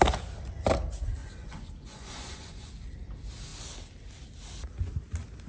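Soft rustling of bedding as a plastic Easter egg is pushed under a duvet beside a pillow, with two light clicks near the start and low handling noise.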